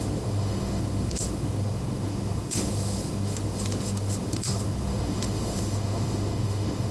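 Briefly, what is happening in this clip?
Scattered sharp clicks and taps of small metal parts and a precision screwdriver while a laptop display hinge is fitted and screwed to the chassis.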